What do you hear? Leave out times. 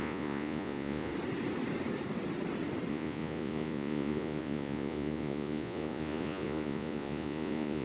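Ocean surf breaking and washing up a sandy beach: a steady, unbroken rush of water noise, mixed with wind.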